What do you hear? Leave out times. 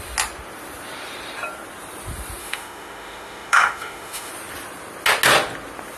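Metal clicks, taps and a few sharp knocks from a screwdriver undoing the screws of a microwave oven's sheet-metal outer cover.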